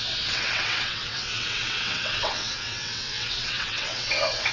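Electric hair clippers running with a faint, steady buzz while cutting a man's short hair, with a few soft ticks near the end.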